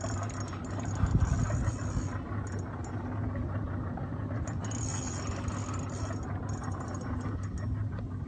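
A boat's outboard motor runs steadily under the clicking, rattling whir of a spinning reel, which comes in spells as line is worked against a hooked shark.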